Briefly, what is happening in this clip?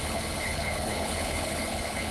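Norfolk Southern SD70ACe diesel-electric locomotives running under power with a steady engine rumble.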